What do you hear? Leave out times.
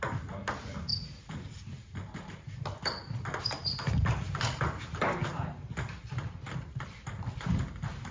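Table tennis balls clicking irregularly off bats, tables and the floor in a large hall, with a few short high squeaks now and then.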